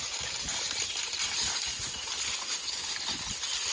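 Irregular crackling and rustling of dry leaf litter underfoot as gray langur monkeys and a person move across the forest floor.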